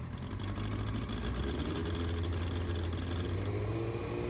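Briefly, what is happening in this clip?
Yamaha YZF-R1 (RN04) 998 cc inline-four running on a K-Factory titanium full exhaust and Keihin FCR41 carburettors with open funnels. It idles steadily.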